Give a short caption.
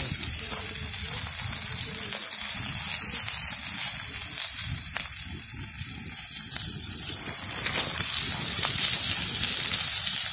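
Sliced shallots and onions sizzling as they fry in an iron kadai, a steady hiss with a few light clicks from a steel ladle stirring them.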